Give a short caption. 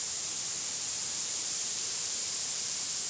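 Loud, steady roar of rushing floodwater and a waterfall in spate, heard as a continuous hiss.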